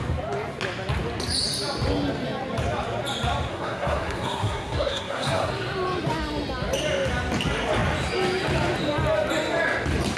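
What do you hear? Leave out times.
A basketball being dribbled on a gym floor, with sneakers squeaking, under spectators' chatter in a large echoing hall.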